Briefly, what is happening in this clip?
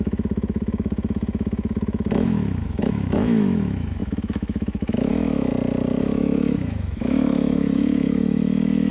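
Dirt bike engine heard close up from the rider's camera while riding a dirt trail.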